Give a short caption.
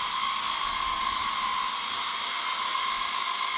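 12-volt mini air compressor (tyre inflator) running steadily off a portable generator's 12-volt socket: a constant high motor whine over a hiss of rushing air.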